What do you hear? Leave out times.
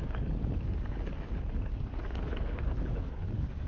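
Wind buffeting the action camera's microphone as a Giant Trance Advanced full-suspension mountain bike rolls fast down a dirt trail, with the rumble of its tyres and scattered knocks and rattles from the bike over bumps.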